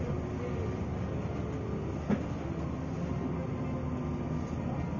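Cabin noise inside a moving electric city bus: a steady low rumble of tyres on the road with a faint whine from the electric drive, and a single sharp knock about two seconds in.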